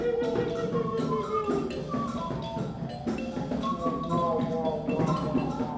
Harare South, Harare, Zimbabwe - FFGH-artists-impromptu
You are listening to an impromptu sound piece produced by a group of artists, poets, storytellers, and cultural producers participating in a workshop at First Floor Gallery Harare (FFGH). We edited it together in the open source software Audacity. FFGH is located in the inner city; traffic is dense, also online. So, we had to comfort ourselves with “dry” exercises via pdf’s, screenshots and screen-movies of online sites. The track had to be uploaded in nightshift to the All Africa Sound Map later.
The workshop was addressing the possibilities of sharing multimedia content online, introduced by radio continental drift.
The track is also archived here: